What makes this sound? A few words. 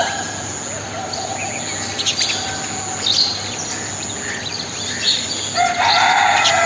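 rooster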